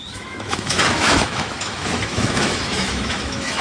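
Crawler crane toppling over the edge of an excavation and crashing down: a loud crash about a second in, followed by a rough, noisy rumble that settles into steady background noise.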